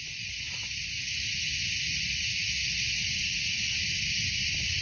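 A steady, high-pitched drone of insects, such as a tropical cicada chorus, with a low rumble beneath; it swells slightly over the first couple of seconds.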